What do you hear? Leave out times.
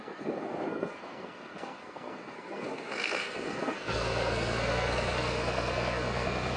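Tracked armoured vehicle's engine running as it drives, heard in several stretches that start and stop abruptly.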